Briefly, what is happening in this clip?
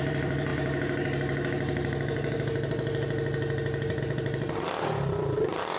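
Yamaha WR 125 R's single-cylinder four-stroke engine, breathing through a newly fitted MIVV stainless-steel header pipe, idling steadily.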